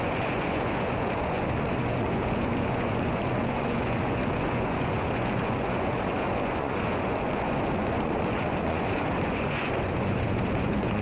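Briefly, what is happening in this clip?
Radio-controlled plane in flight, heard from its onboard camera: the motor and propeller run steadily under loud wind rush on the microphone.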